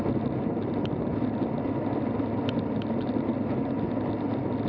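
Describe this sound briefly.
Steady rush of wind and road noise from riding a road bike, heard through a camera mounted on the bicycle, with scattered light ticks.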